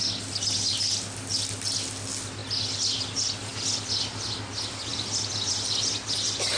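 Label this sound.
chirping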